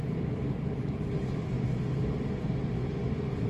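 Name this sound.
mechanical hum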